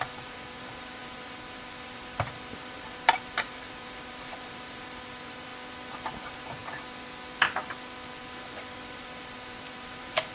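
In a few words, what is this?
computer chips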